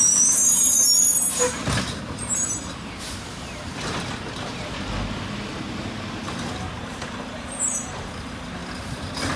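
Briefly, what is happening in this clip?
Mack LR garbage truck's diesel engine running steadily at low revs.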